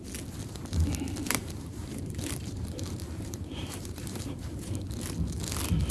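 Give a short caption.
Root rake scratching and tearing through the dense fibrous roots of an air-layered Yoshino cherry, loosening old potting soil: irregular scraping strokes with crackling clicks, and a couple of dull thumps.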